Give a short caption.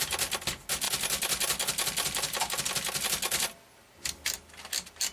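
1937 Remington Rand Deluxe Noiseless manual typewriter being typed on.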